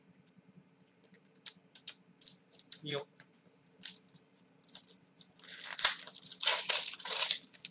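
Cellophane wrapper on a cigarette pack crinkling as it is torn and peeled off. Small scattered crackles come first, then, about six seconds in, a sharp click and a longer stretch of loud crinkling.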